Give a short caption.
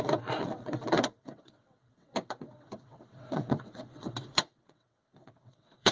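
Plastic handling noise as a freezer's evaporator fan motor assembly is pushed and clipped into the back panel.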